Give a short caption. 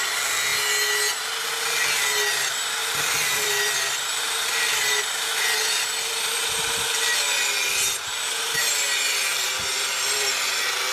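Handheld angle grinder running continuously, its disc grinding the steel edge bevel of a large knife blade. The motor's whine wavers up and down in pitch as the disc is pressed into and eased off the steel.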